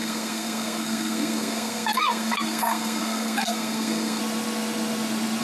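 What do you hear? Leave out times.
Toy poodle whimpering.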